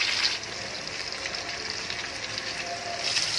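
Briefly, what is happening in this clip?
King fish steaks coated in masala sizzling in shallow oil in a frying pan, frying slowly to a reddish colour.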